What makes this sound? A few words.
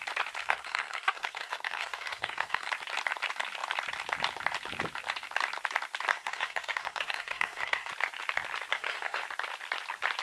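applause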